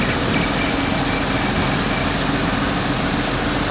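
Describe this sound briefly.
Caterpillar 535D grapple skidder's diesel engine idling steadily.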